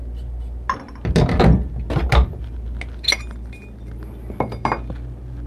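Stainless steel espresso filter baskets and portafilter parts being handled, giving a string of sharp metallic clinks and knocks.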